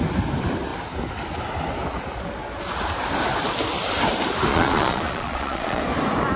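Waves breaking and washing on a sandy beach, the surf swelling and ebbing, with wind rumbling on the microphone.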